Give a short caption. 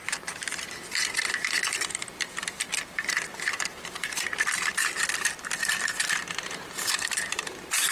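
Plastic parts of a Sakura Hurricane Lockvehicle toy clicking, snapping and scraping as it is unfolded by hand from its lock form into a motorbike.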